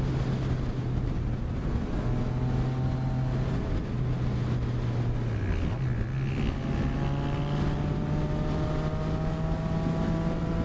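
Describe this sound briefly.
Yamaha XSR900's inline-three engine running while riding.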